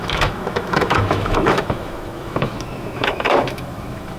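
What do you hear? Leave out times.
A bunch of keys jingling and a door being handled: scattered clicks, knocks and rattles.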